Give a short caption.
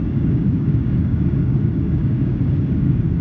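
Steady low noise of a Boeing 737's engines and airflow, heard from inside the cabin as the airliner climbs after takeoff.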